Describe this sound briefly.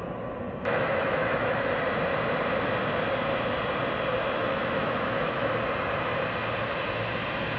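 Boeing 747 jet engines running at high power: a steady, loud rush of jet noise with a steady whine on top.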